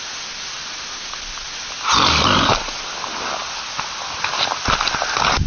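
Handling and rustling noise over a faint steady hiss: a short burst of rustling with a couple of sharp clicks a little over one and a half seconds in, then a low rumble building near the end.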